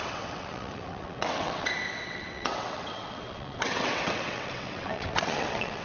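Badminton rackets striking a shuttlecock in a fast doubles rally: about six sharp cracks, roughly one every second or so, each echoing through a large hall.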